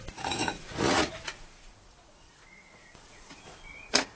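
A ceramic mug set down on a stone workbench with a sharp clack, followed by two short scraping rubs. About four seconds in, a light tap as a small plastic pencil sharpener is set on a wooden shelf.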